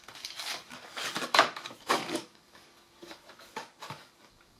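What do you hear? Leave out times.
Cardboard camera-box packaging being handled: scattered sharp clicks and taps.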